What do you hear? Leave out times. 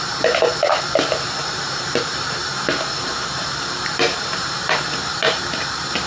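Pot of coconut milk, water and pigeon peas at the boil.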